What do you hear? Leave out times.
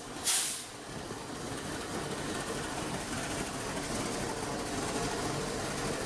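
GE ES43BBI diesel-electric locomotive rolling slowly past with its engine running in a steady drone, mixed with wheel and rail noise.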